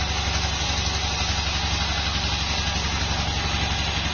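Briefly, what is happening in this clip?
Band sawmill running, with a steady low engine-like drone under a hiss from the blade.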